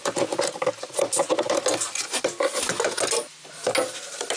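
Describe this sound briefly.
Tongue-and-groove pliers and a screwdriver working the old black ABS shower drain fitting, making rapid irregular clicks, taps and scrapes of metal on plastic as the drain is worked loose, over a steady low hum.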